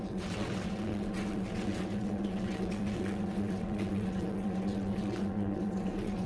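Aluminium foil crinkling as a foil parcel of fish is folded and pressed shut by hand, in irregular crackles, over a steady low hum.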